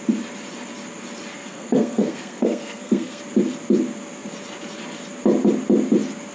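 Whiteboard marker writing on a whiteboard: irregular short taps and strokes of the marker tip on the board, coming in small clusters as each word is written.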